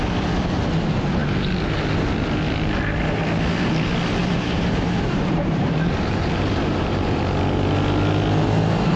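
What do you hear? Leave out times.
Sodikart RX250 rental kart engine heard from onboard at race pace. Its pitch climbs along the straights and drops back under braking into the corners, several times over.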